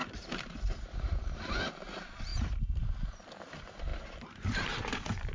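FTX Ravine electric RC rock crawler clambering over rocks on alloy beadlock wheels: its motor and drivetrain whine in short spurts as it is throttled on and off. The tyres and chassis knock and scrape irregularly against the stones.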